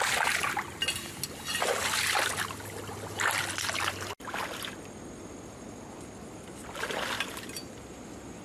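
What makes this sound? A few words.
wading water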